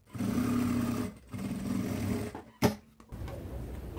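Jack industrial sewing machine stitching quietly in two short runs, a faint steady hum with a brief pause between, followed by a single short click about three seconds in.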